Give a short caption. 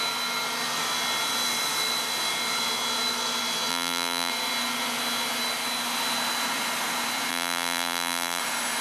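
Two-stage recycling machine running.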